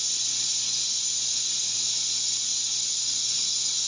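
Water running steadily from a kitchen tap, a constant even hiss.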